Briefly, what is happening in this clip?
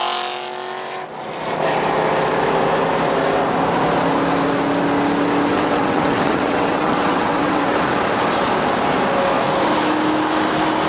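V8 muscle cars accelerating on a freeway in exhaust pulls.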